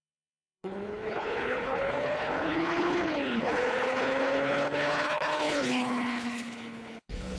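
Motorcycle engine accelerating hard, its pitch climbing and dropping sharply at two upshifts. After an abrupt cut, a second stretch of engine running at a steadier pitch.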